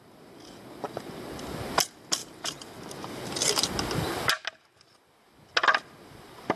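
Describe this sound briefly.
Hatchet splitting firewood into kindling on a log chopping block: sharp, irregular wooden knocks, about fifteen strikes, some in quick runs of several.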